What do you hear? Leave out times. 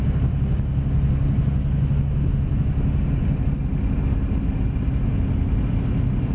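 Scania coach's diesel engine droning steadily, with tyre and road noise, heard inside the cabin near the back of the bus.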